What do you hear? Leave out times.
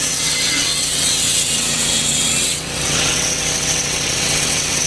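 A DeWalt 7-amp angle grinder with a thin cut-off disc cutting through the steel shell of a hermetic AC compressor, giving a high, hissing grinding whine.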